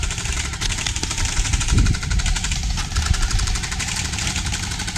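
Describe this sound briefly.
Electric airsoft guns firing on full auto, a dense rattle of rapid shots.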